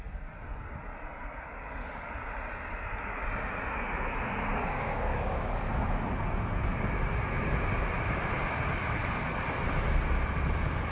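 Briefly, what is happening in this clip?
Keikyu electric commuter train passing on the line.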